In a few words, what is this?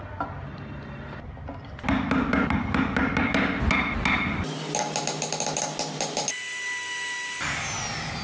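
router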